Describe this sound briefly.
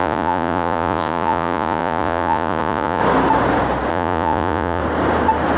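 Street traffic: cars driving past over a steady city hum.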